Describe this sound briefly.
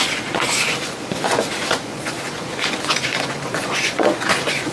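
Sheets of paper and small paper craft pieces being shuffled and rummaged through by hand: irregular rustles with short, sharp taps and flicks.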